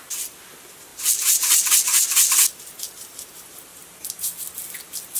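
Spices shaken from a shaker jar into a stainless steel pot: a quick run of dry, rattling shakes about a second in, lasting about a second and a half. A few lighter ticks and taps follow near the end.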